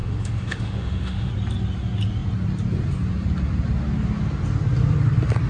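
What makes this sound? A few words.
motor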